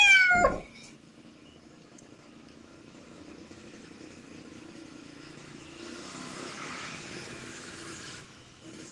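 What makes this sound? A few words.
kitten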